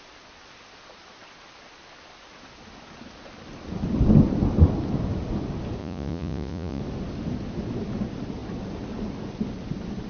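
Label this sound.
thunderstorm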